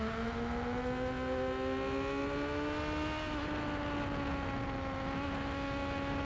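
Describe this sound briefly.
Sport motorcycle engine heard from on board at speed on a race track.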